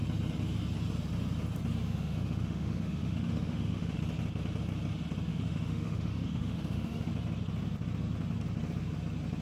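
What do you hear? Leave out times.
Engine of a tracked remote-control lawn mower running steadily as the mower drives over grass, a low, even drone.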